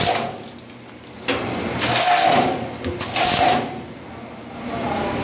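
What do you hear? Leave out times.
High-pressure sprayer hissing in four short blasts, each carrying a steady tone, with quieter pauses between them. It is a pest-control spray driving insecticide into crevices, where the force of the pressure is meant to kill the cockroaches.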